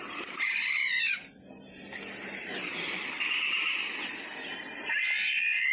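Recorded bird calls played loudly through a small portable speaker hung in a tree as a hunting lure: harsh, bending calls about half a second in and again near the end, with a steadier, noisier call between them. A high steady whine runs underneath.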